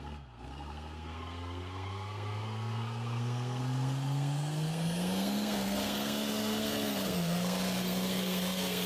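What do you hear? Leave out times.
A burnout car's engine revs up and holds steady high revs while the tyres spin and squeal.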